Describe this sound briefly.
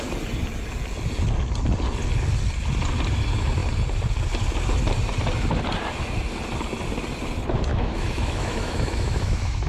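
Mountain bike riding down a trail: a steady low rush of wind on the microphone over tyre noise, with the odd knock and rattle from the bike over bumps.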